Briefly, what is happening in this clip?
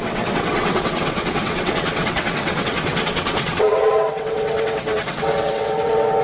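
Steam train running with a steady rumble of wheels on rails, its steam whistle blowing several times.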